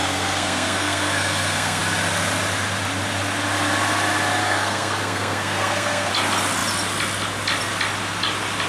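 Road traffic on a steep hill climb: a loaded truck's diesel engine running under load as a van and cars pass close by, over a steady low drone. There is a scatter of light clicks in the latter part.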